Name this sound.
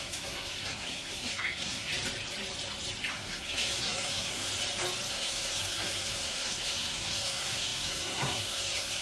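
water tap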